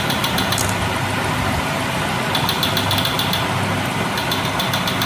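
Homemade magnet-engine rig driven by a small 12 V electric motor, running with a steady low mechanical hum. Three short bursts of rapid light clicking sit over it, at the start, in the middle and near the end.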